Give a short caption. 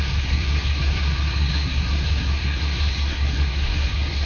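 Piper PA-44 Seminole's twin four-cylinder Lycoming engines and propellers droning steadily in flight, heard inside the cockpit. The low drone has a fast, even pulse in it, with a hiss of airflow over it.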